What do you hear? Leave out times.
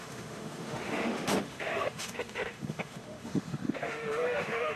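Car engine idling steadily.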